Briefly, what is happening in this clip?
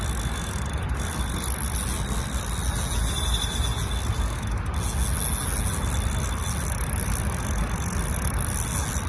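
Steady low rumble of wind buffeting the microphone, rising and falling in strength.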